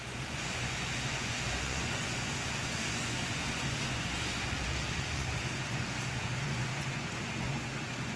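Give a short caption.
Heavy rain falling steadily and splashing on wet pavement, with a few sharp drip or splash ticks.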